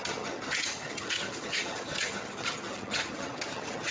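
Hand-twisted pepper mill grinding black pepper, a short gritty crunch with each twist, about twice a second.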